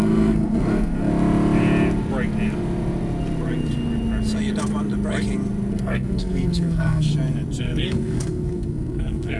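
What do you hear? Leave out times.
V8 Aston Martin Vantage engine heard from inside the cabin, pulling hard on track. The engine note climbs.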